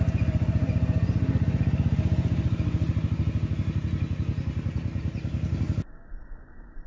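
A small engine running steadily with rapid, even pulses, cutting off abruptly about six seconds in.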